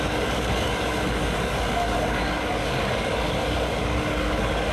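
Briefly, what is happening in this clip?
Diesel engines of dump trucks and a small excavator running steadily, a continuous hum with no sharp events.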